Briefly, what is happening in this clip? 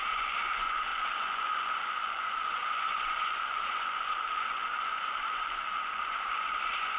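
Whitewater rapid rushing steadily around a kayak running through it.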